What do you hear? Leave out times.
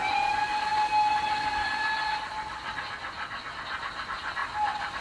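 Sound-fitted (DCC) O gauge model steam locomotives: several steam-whistle blasts, two of them long, over steady chuffing and running noise on the track.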